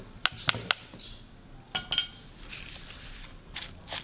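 A spoon clinks sharply against a stone mortar and pestle several times as shrimp paste is scraped off it, one clink ringing briefly about two seconds in. Then come softer, duller strokes of the pestle working the paste into the wet green curry paste.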